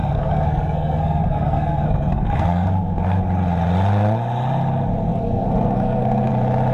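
C6 Corvette V8 running through a Billy Boat PRT axle-back exhaust with quad tips, heard from behind the car while driving. A steady cruising note rises in pitch about three and a half seconds in as the engine pulls, eases back about a second later, and settles into a steady drone.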